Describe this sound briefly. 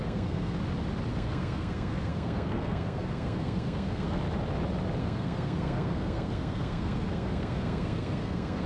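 Steady rush of airflow buffeting an outside-mounted camera's microphone, over the low drone of a Cessna 185's engine and propeller in cruise flight.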